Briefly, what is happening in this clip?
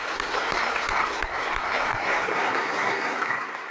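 Audience applauding.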